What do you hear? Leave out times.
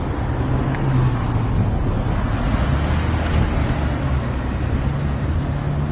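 Street traffic: a vehicle engine's low steady hum under a hiss of road noise.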